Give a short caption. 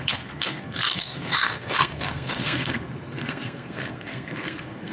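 A person chewing a crisp fried snack close to the microphone.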